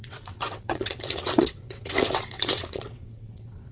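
Rummaging among nail polish bottles: a run of rustling and clattering over about two seconds, with one sharp knock about one and a half seconds in.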